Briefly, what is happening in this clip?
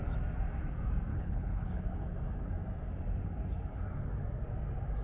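Steady low rumble of road traffic, with no distinct single event standing out.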